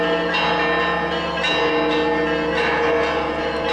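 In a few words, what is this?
church bell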